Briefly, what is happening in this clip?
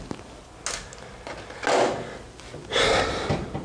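Hands handling and routing wires in an aluminum airframe.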